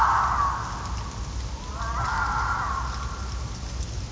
Soundscapes > Nature
scary fox at night
britany, countryside, field-recording, fieldrecording, forest, fox, frightening, horror, nature, night, rain, scaring, scary, screaming, soundscape